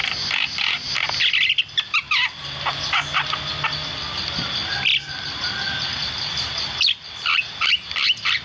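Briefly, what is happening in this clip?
Javan myna (jalak kebo) chattering on and on: rapid runs of harsh clicking notes mixed with short rising and falling whistles, with a few brief pauses, over a steady high-pitched tone.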